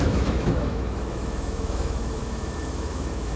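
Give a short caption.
Hankyu 5300-series electric train standing at an underground platform.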